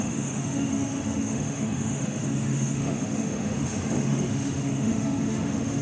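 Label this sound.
machine drone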